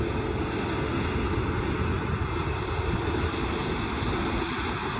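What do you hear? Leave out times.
Twin turbofan engines of an Airbus A320neo-family airliner running at taxi power as it rolls toward the microphone: a steady rumble and hiss.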